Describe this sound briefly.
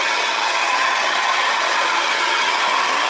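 Electric heat gun blowing steadily with a low motor hum as it shrinks heat-shrink tubing over a soldered wire splice.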